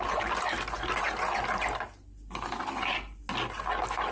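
Metal spoon stirring a thick yogurt-based marinade in a bowl: wet squelching and slopping in three bouts, with short pauses about two seconds and three and a half seconds in.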